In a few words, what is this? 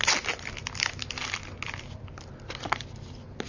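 packaging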